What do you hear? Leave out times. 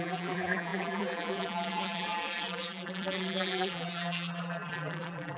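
A pack of rookie rod racing cars passing on a wet oval track, several engines running hard at once with overlapping pitches that bend slightly, over a steady hiss of tyres throwing spray from the wet surface.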